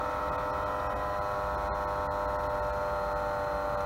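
Hand-held electric heat gun running steadily, its fan motor giving a constant whine made of several steady tones over a low rumble.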